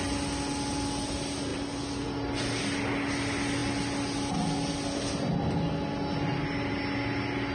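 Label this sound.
injection moulding machine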